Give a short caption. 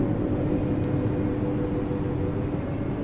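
Case IH Magnum 380 Rowtrac tractor's six-cylinder diesel engine running steadily under light load as the tractor drives slowly, heard from inside the cab.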